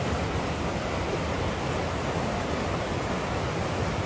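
Steady rush of flowing water, with a short splash right at the start from young Japanese macaques swimming in the hot-spring pool.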